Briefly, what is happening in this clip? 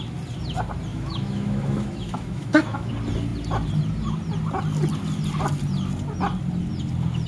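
Backyard hens clucking and chicks giving rapid high cheeps while a flock feeds on gravel, with scattered light clicks of bills pecking.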